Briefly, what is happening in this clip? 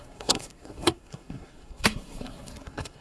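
Bass boat's outboard motor running under way.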